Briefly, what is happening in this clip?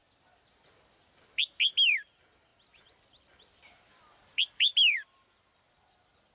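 Female red-whiskered bulbul calling: short, clear whistled notes that sweep downward, given in quick pairs or threes.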